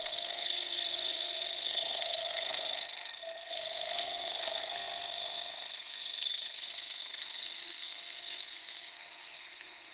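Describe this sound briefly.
Wood lathe running while a hand-held turning tool cuts the face of the spinning workpiece, a steady hissing cut over a running tone.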